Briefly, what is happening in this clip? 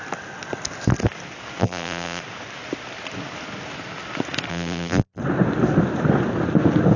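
Steady rain falling.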